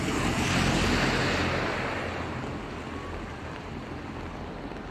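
A vehicle's tyres hissing past on a wet street, swelling to a peak about a second in and fading, leaving a quieter steady hiss of the rainy street.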